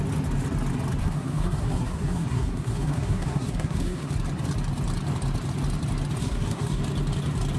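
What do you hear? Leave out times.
Modified drag-race car engines idling with a pulsing low beat.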